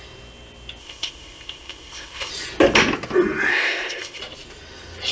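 Rear main bearing cap of a 417 stroker V8 being handled and seated against the engine block: a few light metallic clicks, one sharp knock about three seconds in with a brief scrape after it, and another small click near the end.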